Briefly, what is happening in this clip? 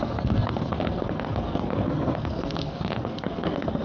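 Fireworks going off in a dense, continuous barrage: many sharp bangs and crackles close together without a pause.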